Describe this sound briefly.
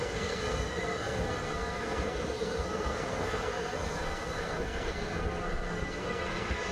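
Merchant Navy class steam locomotive standing with steam up, giving a steady hissing hum with several held tones.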